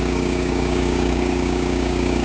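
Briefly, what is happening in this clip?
Kohler engine on a portable generator running steadily while it powers a test load.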